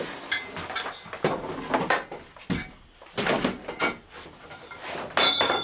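Metal-framed folding camp cots being unfolded: a run of clacks and knocks as the frame legs swing and snap into place, with a short high squeak near the end.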